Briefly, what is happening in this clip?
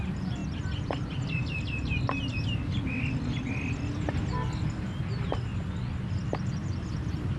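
Cleaver blade knocking sharply on a wooden chopping board at irregular intervals as tofu is cut into cubes.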